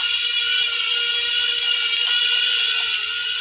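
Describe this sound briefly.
Holyton HS330 mini quadcopter drone in flight.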